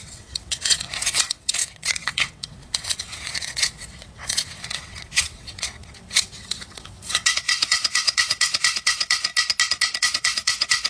Sound effects > Objects / House appliances
Novelty Talking Teeth. Sometimes known as "Laughing Teeth". The ubiquitous wind-up chattering novelty toy. This is the sound of the teeth being wound up, and then set free to do their thing.